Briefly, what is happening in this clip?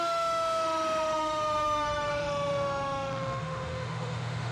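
1988 Pierce fire engine's siren sounding a long, slow falling wail after a quick wind-up.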